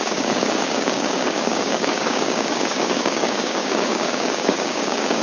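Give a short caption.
Heavy monsoon rain falling steadily, a dense, even patter of drops with no let-up.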